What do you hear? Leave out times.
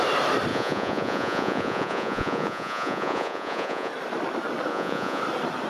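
Freight train of car-transporter wagons passing at speed.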